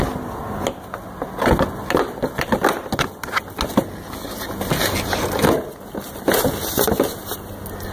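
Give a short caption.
Handling the plastic parts of a cordless mower's rear discharge.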